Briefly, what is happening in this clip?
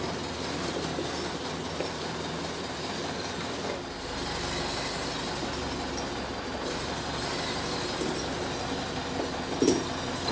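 Diesel engine of a loader tractor running steadily under load as it pushes a snowmobile on wheeled dollies across a concrete floor.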